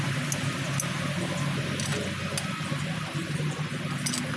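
A few sharp, irregular metal clicks and ticks from hand tools and parts being handled on a truck's diesel engine, with a quick double click near the end, over a steady low hum.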